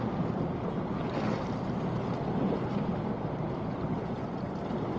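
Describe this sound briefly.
Wind on the microphone over steady waves.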